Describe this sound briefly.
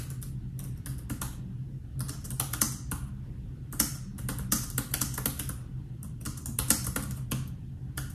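Typing on a compact Bluetooth keyboard with round, low-profile keys: quick, irregular keystroke clicks in runs with short pauses, over a faint steady low hum.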